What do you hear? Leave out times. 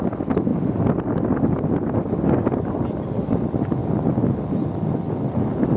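Radio-controlled scale model of a Ki-84 Hayate fighter in flight, its engine droning steadily with the pitch wavering up and down as the plane turns and passes.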